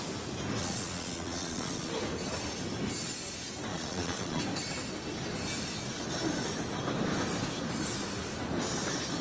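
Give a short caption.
Freight train boxcars rolling past at speed: a steady rumble of wheels on rail with a regular clickety-clack of wheelsets over the rail joints and faint high wheel squeals now and then.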